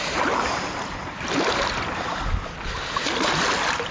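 Water sloshing and splashing as hands rummage in a keepnet sitting in shallow river water, lifting fish out, with a couple of louder splashes about a third of the way in and near the end.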